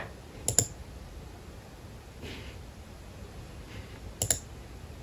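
Three quiet clicks of a laptop trackpad, about half a second in and twice near the end, each a quick double tick of press and release.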